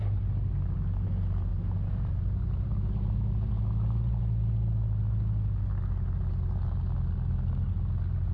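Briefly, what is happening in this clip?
Off-road 4x4's engine running steadily as it drives a rough dirt track, with a few knocks from the vehicle over bumps.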